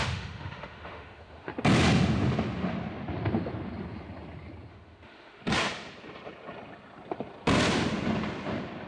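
Two 5-inch, 60-gram reloadable canister shells, each launched from its mortar tube with a short, sharp thump and bursting about two seconds later with a boom that fades away over several seconds.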